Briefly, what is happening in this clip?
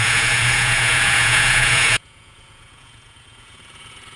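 Motorcycle engine running steadily under heavy wind rush, heard from a camera on the moving bike.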